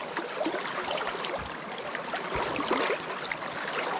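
Flowing creek water running steadily, with many small irregular splashes and trickles close by.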